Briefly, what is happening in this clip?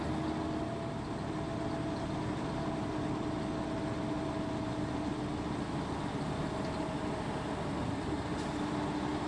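Heavy truck cruising on a highway, heard from inside the cab: a steady engine drone and road noise with a constant hum.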